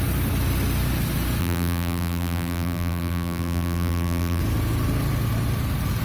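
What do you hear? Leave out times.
Boda boda motorcycle taxi engine running steadily under a deep rumble of wind and road noise while riding through traffic.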